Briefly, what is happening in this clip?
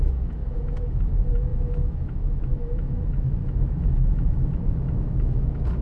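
Steady low rumble of engine and road noise inside the cabin of a Mazda2 with the 1.5-litre SKYACTIV-D four-cylinder turbodiesel, driving along.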